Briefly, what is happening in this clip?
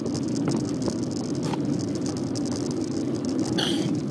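A bicycle being ridden: a steady rumble of tyres and wind on the microphone.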